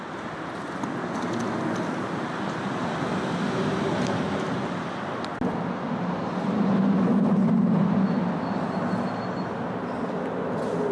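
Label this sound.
spray paint can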